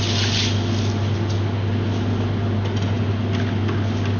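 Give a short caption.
Steady low hum of running kitchen equipment.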